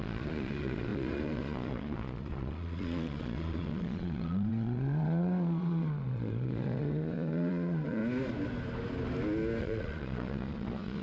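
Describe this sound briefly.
Dirt bike engine riding hard on a sandy trail, its revs climbing and dropping again and again through gear changes and throttle.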